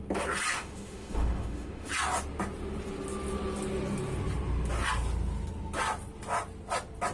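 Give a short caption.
A spatula stirring a thick paste of milk powder, paneer and ground sesame in a nonstick kadhai, scraping and knocking against the pan in irregular strokes.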